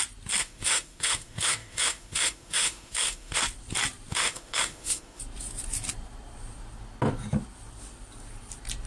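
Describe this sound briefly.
A hand-twisted spice mill grinding salt and chili.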